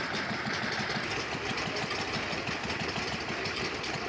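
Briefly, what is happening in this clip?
Several vintage single-cylinder stationary engines running at once, a dense, steady patter of exhaust beats and knocks.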